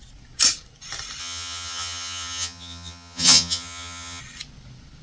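Handheld butane lighter being sparked: two sharp ignition clicks about three seconds apart, each followed by a second or so of gas hissing, and a third click at the end.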